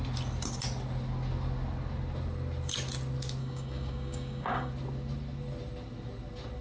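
A few short, sharp clicks and snips of small handling, the loudest one about four and a half seconds in, over a low steady hum.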